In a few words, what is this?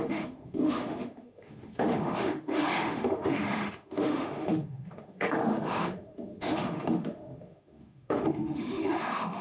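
ladle scraping pan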